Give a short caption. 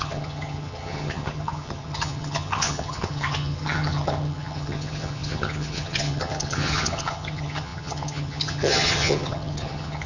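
Doberman eating a wet raw-meat meal from a ceramic bowl: irregular wet smacks, chewing and licking as it laps up the food.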